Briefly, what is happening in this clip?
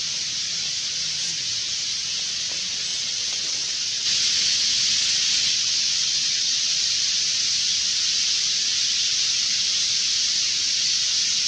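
A vast flock of bramblings calling all at once, thousands of calls merging into a steady hiss.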